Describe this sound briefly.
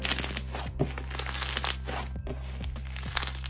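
Hands squeezing and pressing a crunchy bingsu-bead slime, giving crackling, crunching pops in several bursts as the beads are crushed together.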